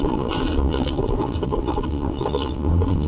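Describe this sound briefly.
Rapid, irregular scratching and clicking of twigs and a wren's feet on the wooden floor of a nest box as the bird brings in and places nesting material.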